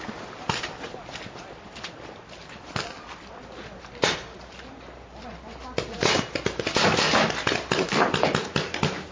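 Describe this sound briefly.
Paintball markers firing: repeated sharp pops, singly and in quick runs, mixed with players shouting.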